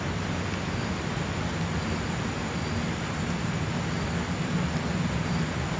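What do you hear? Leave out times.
A steady low droning rumble under an even hiss that holds level throughout, with a faint steady high tone above it.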